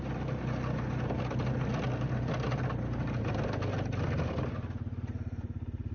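ATV engine running as the quad drives through snow, then settling to a steady, evenly pulsing idle about three-quarters of the way through.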